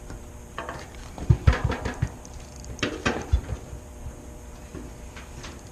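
A few dull thumps and knocks of handling noise from an angler working a fishing rod on a boat, in two clusters about one and a half and three seconds in.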